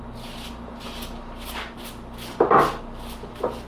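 A brush swept in short, quick strokes over raw bear meat, about two to three scratchy strokes a second, clearing loose hair off the butchered quarters. A sharp knock about two and a half seconds in is the loudest sound.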